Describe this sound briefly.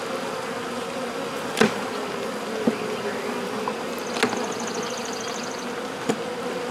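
Honey bees buzzing around an open hive, an even, steady hum, with a few sharp knocks as wooden frames are handled in the hive box.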